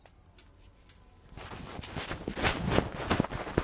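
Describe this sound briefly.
A smartphone being handled close to its own microphone.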